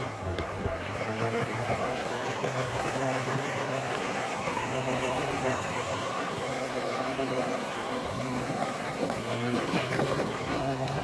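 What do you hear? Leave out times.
Model weed-killing train, a small draisine hauling wagons, running along a model railway: a steady hum with a few clicks.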